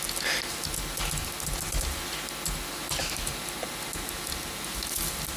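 Typing on a Toshiba laptop keyboard: faint, irregular key clicks with a few soft low bumps.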